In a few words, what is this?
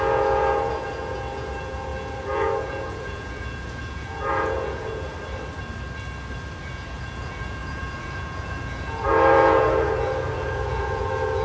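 train horn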